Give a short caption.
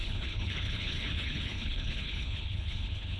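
Motorcycle under way at road speed.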